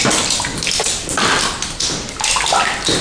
Drips of water falling on the floor and on plastic covers in a cave (mushroom bed) with Zoom H6